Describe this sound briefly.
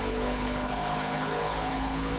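Supercharged 427 cubic-inch LSX V8 with a Magnuson supercharger running a full-load pull on an engine dynamometer, climbing toward 7,000 rpm.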